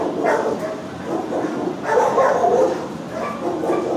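Many dogs barking and yelping at once in shelter kennels, a continuous overlapping din with no pauses.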